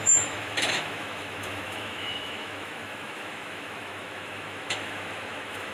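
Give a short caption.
Steady faint hiss from a paratha cooking on an iron tawa over a gas burner.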